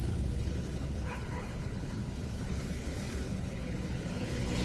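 Steady low rumble of road traffic, with a brief faint horn tone a little over a second in and a vehicle engine getting louder near the end.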